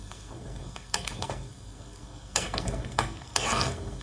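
Cashew nuts frying in ghee in a hot pan with a low sizzle, as a spoon stirs them and scrapes the pan in several short strokes.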